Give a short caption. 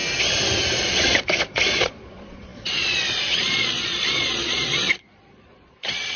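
A spinning twist drill bit boring shallow dimples into a bamboo cup, running with a high whine that steps up in pitch now and then. It comes in short stretches that cut off abruptly.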